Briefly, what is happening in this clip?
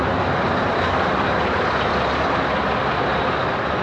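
Scania 4-series V8 truck engine running steadily as the truck drives slowly through an enclosed concrete hall.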